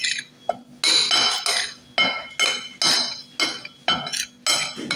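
Metal spoon clinking and scraping against a ceramic plate while stirring seasoned flour: repeated sharp clinks, about two or three a second, each with a brief ring.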